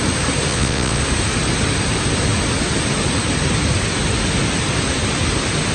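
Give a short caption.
Waterfall plunging into a pool: a steady, unbroken rush of falling water, heaviest in its low rumble.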